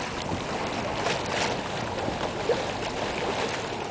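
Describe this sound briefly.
Wind and water noise aboard a sailboat moving across the bay: a steady wash of water along the hull with wind buffeting the microphone, and a few brief faint ticks.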